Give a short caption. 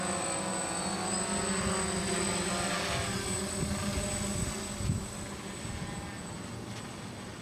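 DJI hexacopter's six electric motors and propellers buzzing in flight, several close pitches wavering against one another.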